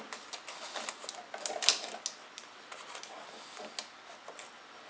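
Scattered light clicks and taps of hard plastic and fiberglass parts being handled and fitted at the tail of a scale RC jet model, with one sharper click about one and a half seconds in.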